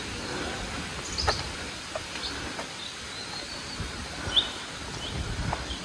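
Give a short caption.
Tropical forest ambience with scattered short bird chirps and a brief rapid trill of repeated notes.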